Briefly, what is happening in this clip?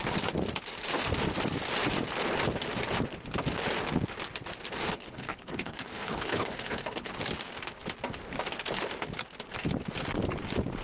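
Heavy rain pattering hard and densely close to the microphone.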